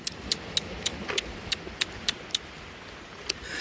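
Wind rumbling on the microphone by the sea, with a run of faint sharp clicks, about four a second.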